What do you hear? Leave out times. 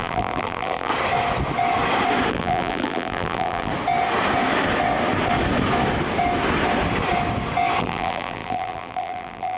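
A Tobu 30000 series ten-car train passes close by over a level crossing, wheels clattering, while the crossing bell rings.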